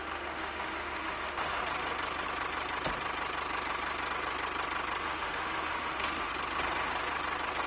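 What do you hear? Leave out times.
Small motor of a miniature DIY flour mill running steadily, with a couple of single clicks.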